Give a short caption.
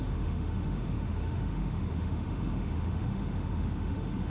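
Steady cabin noise inside a Boeing 757-300 airliner on approach: a deep rumble of the engines and airflow, with a few faint steady hums on top.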